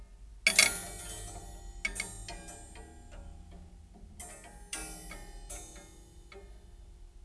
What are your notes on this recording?
When I arrived in my B&B for the Tuned City workshops, I noticed the amazing sounds of the wardrobe and the mismatched hangers inside it. I immediately documented the sounds of these coathangers inside this nice creaky old wardrobe, knowing that as soon as I put my clothes inside it, the soundwaves will not be as resonant. Recorded with SP-TFB-2-80018 Sound Professionals Low Noise In-Ear Binaural Microphones, hung over the bar inside the wardrobe where the coathangers hang, so as close to the sound source as possible.